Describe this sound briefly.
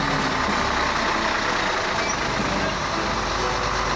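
Heavy tree-spade truck's diesel engine running.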